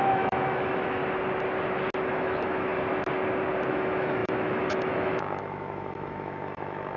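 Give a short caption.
Steady loud noise from the Flying Scotsman, an LNER A3 Pacific steam locomotive, working through a rail yard.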